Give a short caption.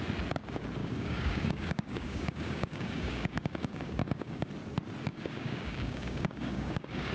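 Aerial firework shells bursting in a continuous barrage: rapid, closely packed bangs and crackling over a steady low rumble.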